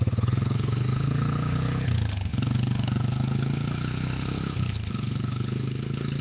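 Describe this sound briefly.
Honda TRX300 ATV's single-cylinder four-stroke engine pulling away under throttle while towing a rider on a board sled.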